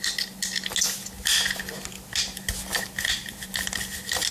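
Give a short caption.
Light clicks, taps and knocks of a small aluminium enclosure.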